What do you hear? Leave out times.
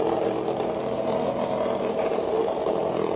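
Several small vibrating bug toys, cheap knock-offs of Hexbug Nano, buzzing steadily as their tiny vibration motors run. The hum holds a few steady pitches and does not let up.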